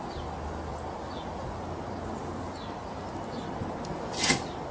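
Outdoor background noise: a steady low hum like distant traffic, with a few faint, short high chirps. About four and a half seconds in there is one brief, sharp noise.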